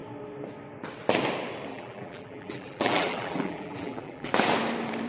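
Fireworks going off: three loud bangs about a second and a half apart, each trailing off over about a second.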